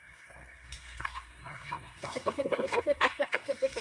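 Chicken clucking: a rapid, even run of short clucks, about seven a second, starting about halfway through and growing louder.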